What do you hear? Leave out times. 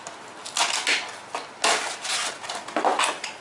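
Small cardboard boxes being opened and handled: flaps scraping and rustling, with a few sharp clacks as boxes and parts knock together and short pauses between.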